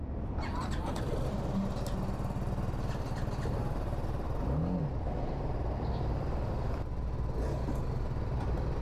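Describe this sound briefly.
BMW G 310 GS's 313 cc single-cylinder engine running as the bike pulls away and rides through traffic.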